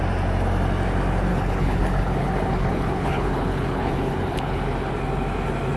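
A farm tractor's diesel engine running steadily, with one sharp click about four and a half seconds in.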